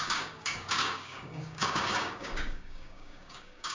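Plastic edging strip for a stretch ceiling being pressed and worked into its wall profile: a run of short scraping and clicking strokes, the loudest about two seconds in.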